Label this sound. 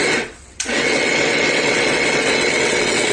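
water pump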